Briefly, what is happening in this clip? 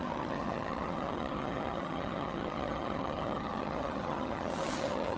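Steady diesel engine drone from a harbour tug working against a ship's hull, a constant hum over a low rumble.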